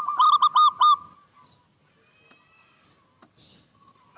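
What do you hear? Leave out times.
Zebra doves (perkutut) cooing and answering one another.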